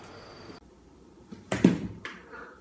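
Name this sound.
door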